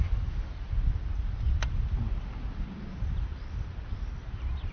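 Wind buffeting the microphone outdoors, a low uneven rumble, with a sharp click at the start and another about one and a half seconds in.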